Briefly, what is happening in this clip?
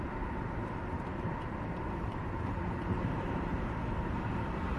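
Steady road and engine noise of a car cruising at highway speed, heard from inside the cabin: a low, even rumble with a faint steady high tone above it.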